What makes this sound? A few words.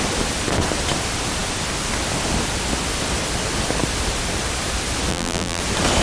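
room tone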